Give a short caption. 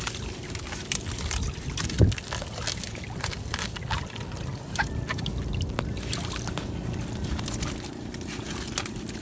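A gillnet being hauled in over the side of a small fishing boat, with water sloshing and dripping around the hull and scattered small clicks from the net and gear.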